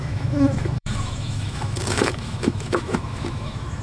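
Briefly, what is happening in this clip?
Knife chopping through a bunch of herb stems onto a plastic cutting board.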